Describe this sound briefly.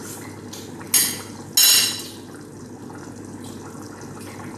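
Cookware being handled.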